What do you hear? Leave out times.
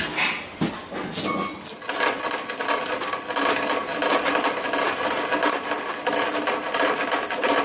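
A marking knife scrapes along wood.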